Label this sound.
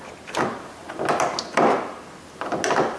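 wrench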